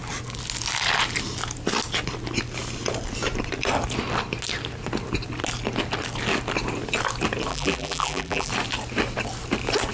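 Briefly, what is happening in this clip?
Close-miked chewing and crunching of curly fries and a spicy chicken sandwich, with crisp bites and mouth sounds.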